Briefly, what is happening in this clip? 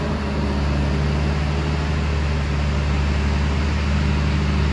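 A heavy engine running steadily, its note stepping up and down a few times.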